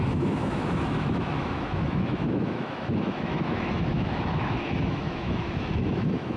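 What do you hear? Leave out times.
Airbus A350-941's two Rolls-Royce Trent XWB turbofans at takeoff power as the airliner accelerates down the runway away from the listener, a loud, steady jet rumble.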